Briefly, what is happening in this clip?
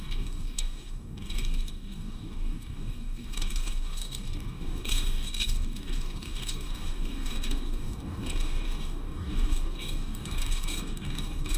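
Mountain bike descending a dirt and rock trail at speed: continuous wind and tyre rumble on the camera microphone, with frequent rattles and clicks from the bike's chain and parts as it jolts over bumps.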